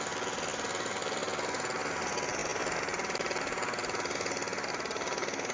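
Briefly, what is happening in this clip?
Walk-behind gas lawn mower running steadily while it cuts grass.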